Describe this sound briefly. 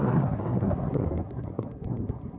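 An electric Tesla Model 3 Performance driving on a snow-packed track: tyre and snow noise with wind buffeting the roof-mounted microphone, full of irregular knocks and clicks.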